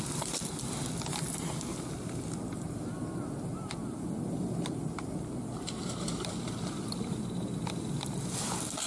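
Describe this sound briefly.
Steady low outdoor rumble of wind and distant traffic.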